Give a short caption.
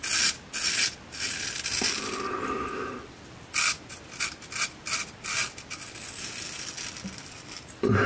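Gold Dollar straight razor scraping through lathered beard stubble.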